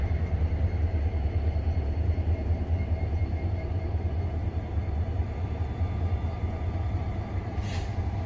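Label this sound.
diesel locomotive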